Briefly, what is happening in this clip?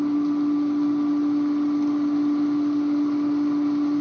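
A steady electrical hum from a kitchen appliance or fan.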